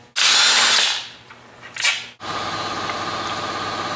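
Cordless driver run in two short bursts, one of about a second and a shorter one about two seconds in, spinning off the nuts on a chainsaw's side cover. Then a steady hum takes over.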